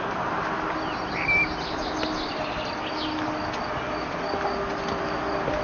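Outdoor ambience: a steady background hiss with small birds chirping now and then, one clear chirp about a second in.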